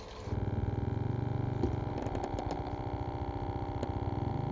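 A motor running steadily with a low, even drone and a fast regular pulse, starting abruptly about half a second in.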